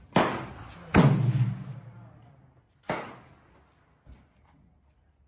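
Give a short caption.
Gunshots on a shooting range while a Brno Model 1 bolt-action .22 Long Rifle trainer is being fired. There are about six sharp reports, some too close together to come from one bolt-action, so other guns are going off as well.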